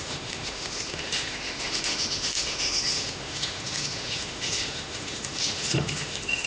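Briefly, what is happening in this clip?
Needle-nose pliers working a metering screw out of a Rochester Quadrajet carburetor's cast body.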